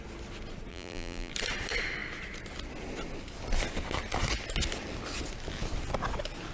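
Footsteps on a stone floor: irregular sharp taps and scuffs, the loudest a pair about one and a half seconds in and a cluster around three and a half to four and a half seconds in, over a low hum of the hall.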